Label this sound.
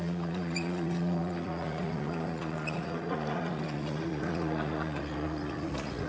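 engine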